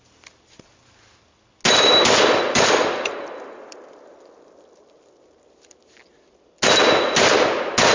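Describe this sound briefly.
Shotgun firing two quick strings of shots.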